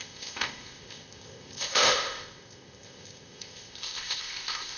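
A single loud slam about two seconds in, something banged down hard in the kitchen, ringing out briefly. Fainter knocks and rustling come before and after it.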